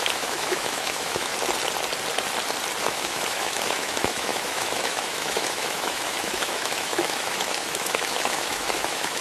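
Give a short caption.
Steady rain, an even hiss with individual drops ticking through it.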